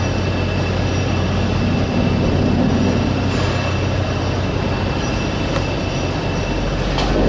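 A steady mechanical hum with a faint high whine over it, and a brief knock about six and a half seconds in.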